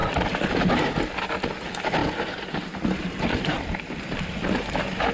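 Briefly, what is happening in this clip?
Trek Slash 8 full-suspension mountain bike descending a rough, wet trail: the bike rattles and clatters with many irregular knocks over a steady rush of noise.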